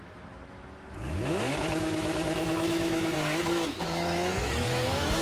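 Porsche 911's flat-six engine revving hard under full-throttle acceleration. Starting about half a second in, the pitch climbs fast and holds high; about three and a half seconds in it breaks off and drops at an upshift, then climbs again near the end.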